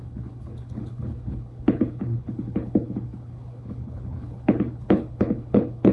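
A series of sharp knocks off-screen: a few softer taps about one and a half seconds in, then five louder knocks in quick succession near the end.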